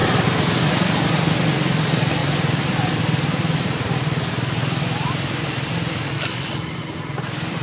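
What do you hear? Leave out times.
A motor vehicle engine running close by, a steady low drone that gradually fades away.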